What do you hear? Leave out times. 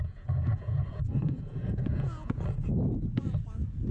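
Outdoor pickup basketball: players' voices calling out across the court, and the ball bouncing on the asphalt as many short, sharp taps.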